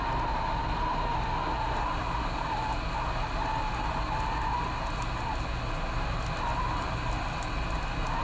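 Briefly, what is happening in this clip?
Hot-air rework station blowing steadily on the PS5 motherboard's HDMI port to melt its solder for removal: an even rushing of air over a low hum.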